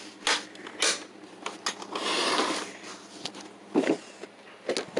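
Sharp clicks and knocks from handling a die-cast toy car and its cardboard-and-plastic box, with a brief rustle about two seconds in and a few more small clicks near the end.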